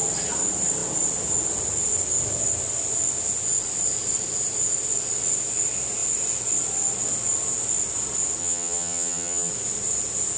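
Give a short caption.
A steady high-pitched whine over a faint low hum.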